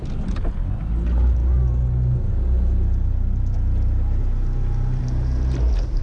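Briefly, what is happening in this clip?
Yamaha outboard motor running as the pontoon boat moves through the water, with heavy wind rumble on the microphone.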